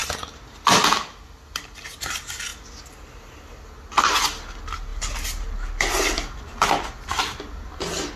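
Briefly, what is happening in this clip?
Plastic SmartTag2 tracker tags and their cardboard packaging tray being handled: irregular clicks and knocks.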